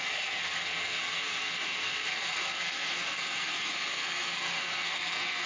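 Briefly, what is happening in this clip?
Electric drill motor running steadily in a homemade benchtop drill press while it drills into wood.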